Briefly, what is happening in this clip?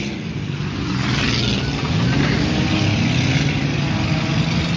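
A pack of four-cylinder street stock enduro race cars running laps on a dirt oval. Several engines overlap, revving up and falling back as the cars go through the turn and pass by.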